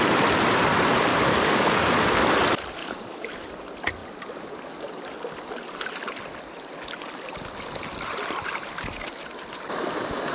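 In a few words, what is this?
river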